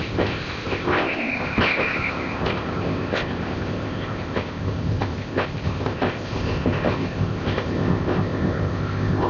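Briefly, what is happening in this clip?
Rake of passenger coaches rolling past on a departing steam-hauled train, wheels clicking and knocking over the rail joints with a steady rumble.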